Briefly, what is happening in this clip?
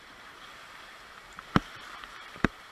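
River rapids rushing around a whitewater kayak.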